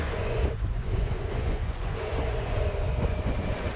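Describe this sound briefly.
Wind buffeting the microphone in a low rumble and water rushing along the hull of a small sailboat under sail, with a hum that comes and goes.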